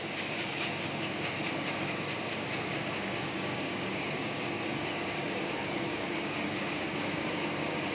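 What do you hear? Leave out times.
Rice-milling machinery running steadily: a constant mechanical din with a fast, even rattle.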